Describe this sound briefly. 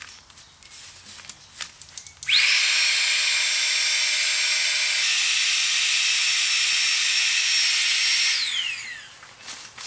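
Small electric air pump inflating a sleeping mat.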